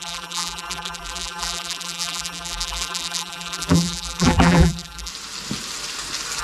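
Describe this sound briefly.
Sliced potatoes and chicken sizzling steadily in frying pans.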